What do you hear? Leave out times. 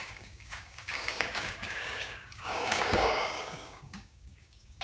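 Puppies eating and snuffling at a food dish.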